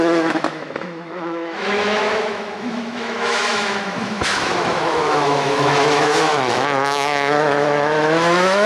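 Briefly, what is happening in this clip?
Škoda Fabia R5 rally car's turbocharged 1.6-litre four-cylinder engine revving hard at full throttle, its pitch climbing and dropping again with each upshift as the car accelerates past.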